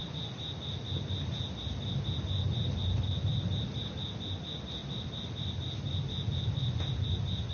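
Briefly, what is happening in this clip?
A cricket trills on and on at one high, steady pitch.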